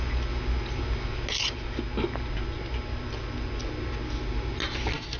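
Metal spoon and fork scraping and clinking against a ceramic plate while eating rice: a short scrape about a second in, then a few sharp clinks, two of them close together about four and a half seconds in, over a steady low hum.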